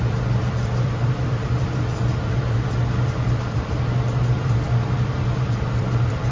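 Steady low mechanical hum of a machine running in the grooming room, even in level throughout. Over it come faint, irregular light snips from thinning shears cutting the fur between a dog's eyes.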